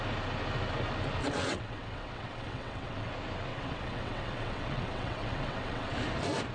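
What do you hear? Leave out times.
John Deere tractor's diesel engine idling steadily.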